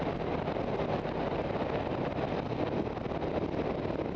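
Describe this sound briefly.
Single-cylinder four-stroke KTM dirt bike engine running under load at trail speed, heard through a helmet-mounted camera with heavy wind buffeting on the microphone.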